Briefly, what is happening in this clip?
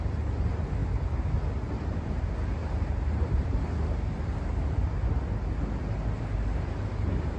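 Wind buffeting the microphone on the deck of a moving paddle steamer, over a steady wash of water along the hull.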